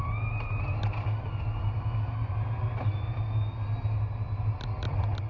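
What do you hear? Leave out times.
Rally-raid pickup's engine running hard on a gravel track, a steady drone whose pitch climbs as it accelerates.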